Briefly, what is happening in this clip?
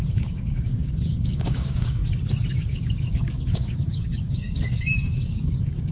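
Steady low outdoor rumble with scattered faint snaps and clicks as an eagle tears at its feathered prey in dry grass.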